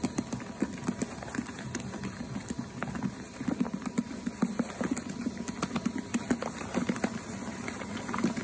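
Electric mochi-making machine running, the ball of rice dough in its bowl turning and thumping against the bowl in quick, irregular soft knocks, several a second, over the steady hum of the motor.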